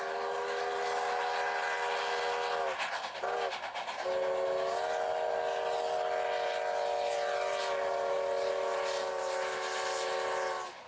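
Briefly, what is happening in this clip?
Steam locomotive hauling a train of ore cars.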